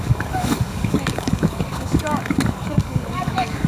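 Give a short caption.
Hoofbeats of a New Forest pony on a sand arena: an irregular run of knocks and thuds, with faint voices behind.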